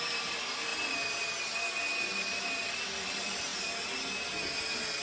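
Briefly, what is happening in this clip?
Electric drive motors and gearboxes of an RC-converted Bruder CAT D11 toy bulldozer, whining steadily at a high pitch as it drives.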